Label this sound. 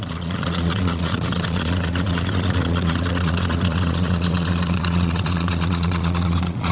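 car engine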